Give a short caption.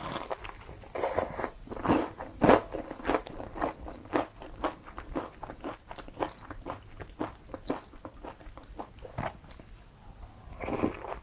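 Close-up crunching and chewing of a crispy breaded mozzarella cheese pork cutlet: a steady run of sharp crunches.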